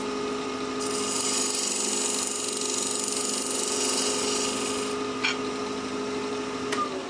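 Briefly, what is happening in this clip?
Wood lathe running at about 1400 RPM with a steady motor hum while a half-inch bowl gouge cuts the spinning piece's bottom, hissing shavings in two long passes.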